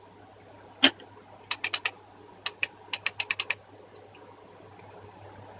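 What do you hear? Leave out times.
Snap-action contact mechanism of an opened Siemens washing-machine pressure switch clicking as its plastic lever is worked by hand.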